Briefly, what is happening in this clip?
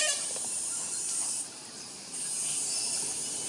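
Street traffic passing.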